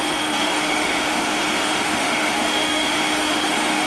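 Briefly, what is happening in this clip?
A 2005 Peterbilt 320 garbage truck with an Amrep front-loader body, its diesel engine held at high revs to drive the hydraulics while the front arms lift a bin over the cab, with a steady high whine over the engine.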